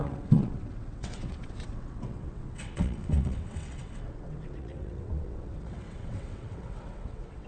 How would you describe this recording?
manipulating with three garbage container lids for a short solo